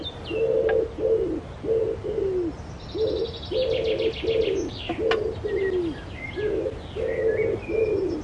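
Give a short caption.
Woodland birdsong.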